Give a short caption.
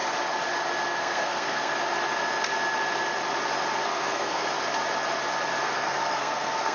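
Vial washing and drying machine running: a steady whir of blowers and motors, with a few faint constant tones over the rushing air.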